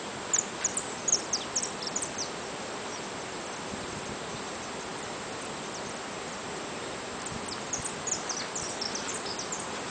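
Large honeybee swarm in flight, a steady buzzing hum. Two clusters of short high chirps come over it, one a second or two in and another about seven to nine seconds in.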